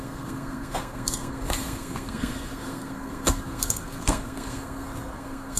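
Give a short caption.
Computer mouse buttons clicking now and then, a few single clicks and some quick pairs, over a faint steady hum.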